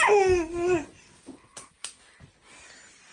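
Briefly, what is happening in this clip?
A baby babbling.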